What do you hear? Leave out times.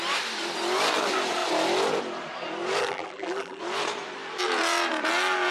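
Car engines revving hard during burnouts and donuts, the engine pitch bouncing up and down with tyres screeching.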